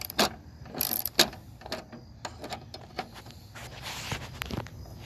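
Hand ratchet clicking in short, irregular strokes as a bolt is turned into the striker reinforcement plate on a door pillar, with metal scraping as the bolt threads in.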